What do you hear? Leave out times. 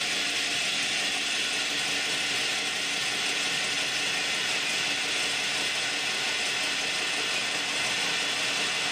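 Colchester metal lathe running in reverse, a steady mechanical whirr with a whine, while its turning tool cuts a 4-degree taper on the outside of the spinning metal workpiece.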